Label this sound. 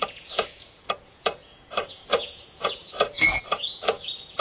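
clock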